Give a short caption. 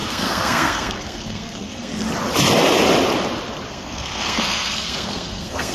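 Sea waves washing onto the shore in repeated rushing swells.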